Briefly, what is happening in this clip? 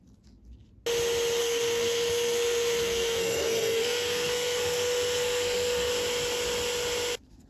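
Drill held in a bench vise starts up with a steady whine.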